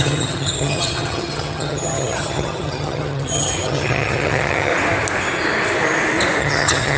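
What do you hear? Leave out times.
Table tennis balls clicking off bats and tables in a large, echoing sports hall, with background chatter. Several heavier thumps stand out.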